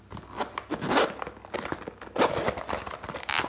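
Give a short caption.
Hands handling a zippered vinyl purse: rasping and rustling as the zipper is worked and the bag is rummaged.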